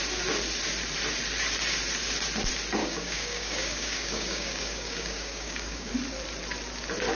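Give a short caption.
Spatula stirring a chicken and grated-potato filling in a non-stick frying pan, with a steady sizzle of frying throughout. A few sharp knocks of the spatula against the pan stand out.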